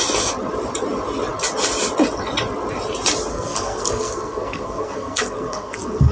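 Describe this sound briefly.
Close-up mouth sounds of someone eating fried noodles.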